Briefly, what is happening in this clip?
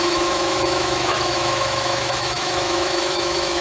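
Benchtop band saw running and cutting curves in an oak board: a steady motor hum under the rasping of the blade in the wood.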